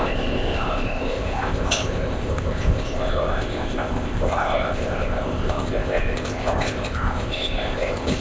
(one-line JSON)
{"title": "Genoa, Gran Ristoro", "date": "2001-03-01", "description": "very special food store in genova", "latitude": "44.41", "longitude": "8.93", "altitude": "20", "timezone": "Europe/Berlin"}